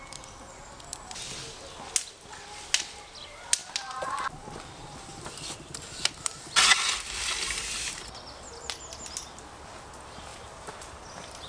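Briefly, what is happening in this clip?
Wood fire burning in a brick oven, with scattered sharp cracks and knocks of wood.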